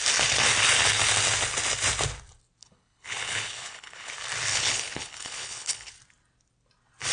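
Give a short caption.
A bicycle tyre crushing soft and crunchy things in a series of separate bursts: slime squashing under the tread.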